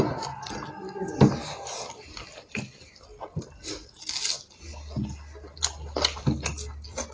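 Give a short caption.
Two people eating rice and chicken curry by hand: wet chewing and mouth clicks, with fingers mixing rice on plates, in a steady irregular patter of small sounds.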